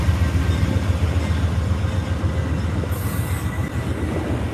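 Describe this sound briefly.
Amtrak passenger train arriving.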